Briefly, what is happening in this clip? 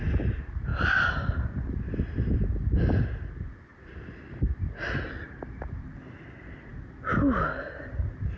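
A hiker breathing hard after a steep uphill climb.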